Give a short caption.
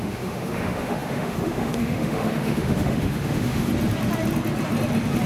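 Busy street ambience: passers-by chattering among slow traffic.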